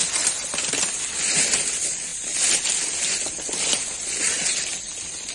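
Steady high-pitched drone of night insects, with repeated close crackling, rustling and clicking handling sounds, the loudest about a third and two thirds of the way in.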